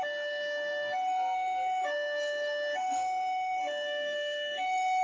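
Railway level-crossing warning alarm sounding a steady two-tone signal, switching between a higher and a lower tone about once a second, with the noise of a passing train underneath. It signals that a train is occupying the crossing.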